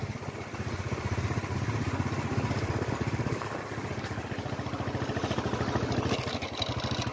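Royal Enfield Bullet 350's single-cylinder engine running as the motorcycle rides along, a quick steady thumping beat that eases off briefly about three and a half seconds in.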